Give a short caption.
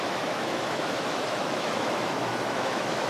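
Steady, even rush of ocean waves and surf.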